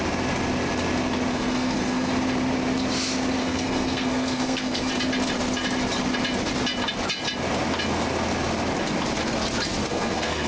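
Fire apparatus' heavy diesel engine running, with rattling and cracking and a steady tone for several seconds through the middle.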